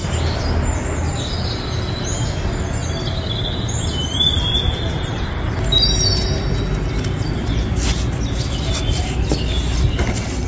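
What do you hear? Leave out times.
Small birds chirping and trilling in several bursts over a low, steady background rumble.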